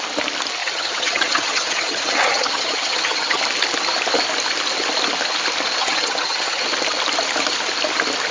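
Natural spring water trickling steadily from a leaf spout and splashing onto rocks.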